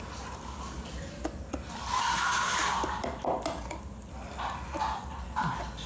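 Wire whisk stirring thin cake batter in a bowl: wet swishing with scattered sharp clicks of the whisk against the bowl, the loudest about three seconds in.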